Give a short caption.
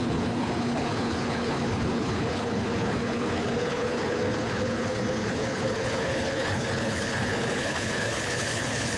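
E956 ALFA-X Shinkansen test train pulling away from a platform.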